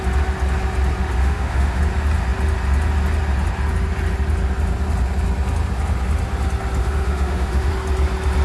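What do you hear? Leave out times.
Toyota 4A-GE 20-valve "Silvertop" twin-cam four-cylinder engine idling steadily while its adjustable cam pulleys are being set, a low rumble with a steady higher tone over it.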